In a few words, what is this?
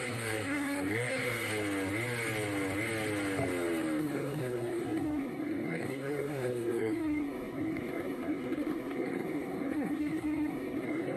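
motorcycle engine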